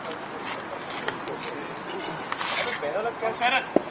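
Distant voices of cricket players calling across the field during play, with a clearer pitched call near the end. A single sharp knock comes just before the end.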